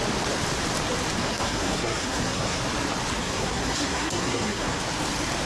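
Shallow water flowing steadily over the bed of a narrow concrete-lined river channel, an even rushing sound, with a couple of faint clicks.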